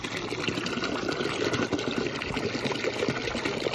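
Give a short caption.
Water running from a frost-free yard hydrant into a plastic five-gallon bucket that is filling up, in a steady stream that grows slightly louder.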